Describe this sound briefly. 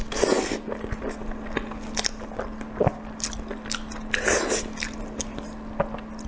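Close-miked eating sounds: wet chewing, smacking and biting into soft braised meat.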